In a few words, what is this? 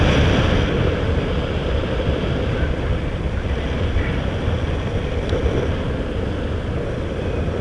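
wind noise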